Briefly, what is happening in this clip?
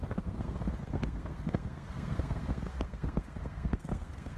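Car engine accelerating hard.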